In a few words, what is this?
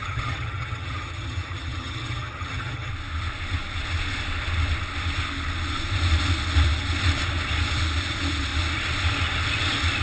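wind noise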